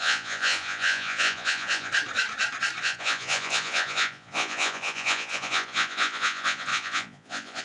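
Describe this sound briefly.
Hand file rasping back and forth along a spoon blank braced against a wooden block. The strokes are quick and rhythmic.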